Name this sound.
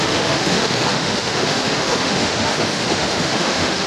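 rain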